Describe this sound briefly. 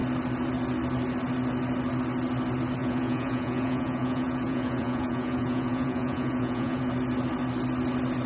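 Steady low machine hum with a constant pitched drone, unchanging throughout.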